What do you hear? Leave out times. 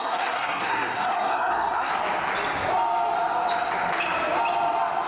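A handball bouncing on a sports-hall floor amid players' shouts, all echoing in a large hall.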